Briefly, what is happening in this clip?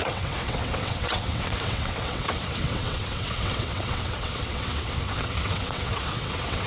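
Meaty bones sizzling over a small charcoal grill, with the fire crackling and sharp pops as fat drips onto the coals.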